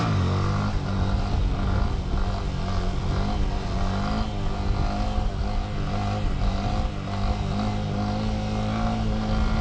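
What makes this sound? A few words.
motorcycle engine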